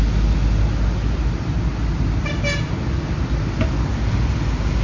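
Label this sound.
background rumble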